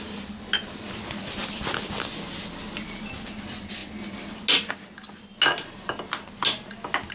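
Soft brushing of oil over a stone worktop, then several sharp knocks and clinks of kitchen utensils against the counter in the second half, a second or so apart.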